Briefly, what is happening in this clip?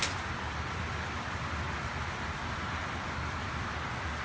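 Whiteboard eraser wiping across a whiteboard over a steady low room hum.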